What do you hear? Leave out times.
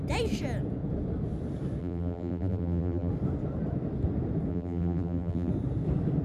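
MBTA Red Line subway train running through a tunnel, heard from inside the car: a steady low rumble of wheels on rail.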